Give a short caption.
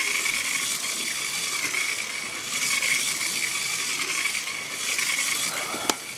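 Battery-powered Lego train running on plastic track: a steady electric-motor whine over the rattle of wheels and carriages.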